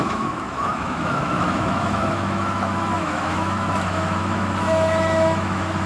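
Caterpillar 950F wheel loader's diesel engine running steadily under load as the machine drives forward carrying a full bucket of earth and rock. A brief higher tone comes in about five seconds in.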